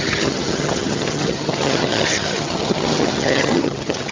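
A hooked rainbow trout splashing and thrashing at the water's surface as it is played on a fly rod, with a steady rush of wind on the microphone underneath.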